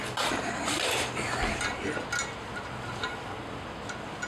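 Stainless steel wall bracket clinking against screw heads as it is pushed back onto screws started in wall anchors. Two sharp metallic clinks come about half a second and a second in, followed by faint small ticks as the screws are turned by hand.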